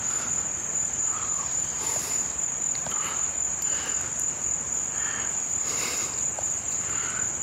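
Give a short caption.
Insects trilling in a steady, high-pitched drone, with faint scattered chirps and a faint low rumble underneath.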